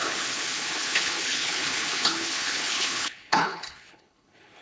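Pork intestines and vegetables sizzling as they are stir-fried in a hot wok, a metal spatula clinking against the wok about once a second. The sizzle cuts off after about three seconds, followed by one metallic clang with a short ring, as a stainless-steel platter is set down.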